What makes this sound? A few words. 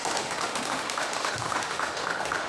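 applause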